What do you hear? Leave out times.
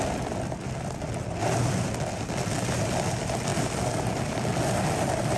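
Torrential rain beating on a car's windshield and roof, heard from inside the car as a dense, steady noise.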